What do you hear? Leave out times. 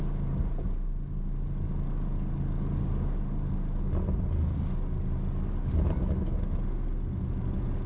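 Audi RS Q8 twin-turbo V8 exhaust with its large resonator deleted, heard at the rear bumper while driving: a steady drone.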